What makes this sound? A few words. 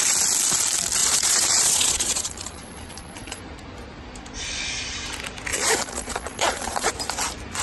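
plastic wrapping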